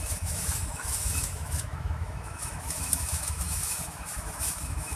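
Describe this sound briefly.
Irregular rustling of leaves and brush in swells over a low rumble of wind on the microphone.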